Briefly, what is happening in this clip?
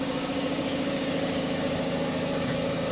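Steady hum of a running motor or engine.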